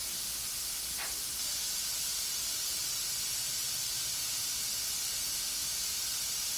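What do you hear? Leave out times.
Steady, even hiss of water spray, unchanging throughout.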